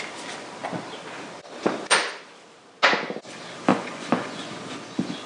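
Metal tool clinks and knocks as a hex key works the bolts loose on a Harley Sportster fork yoke (triple tree): a series of short, sharp knocks and clicks, the loudest about one and a half and two and a half seconds in.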